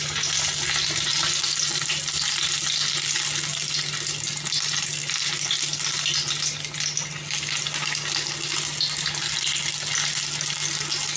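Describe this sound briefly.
Gram-flour-battered cauliflower pakoras deep-frying in hot oil in a kadhai, a steady crackling sizzle. This is their first, partial fry.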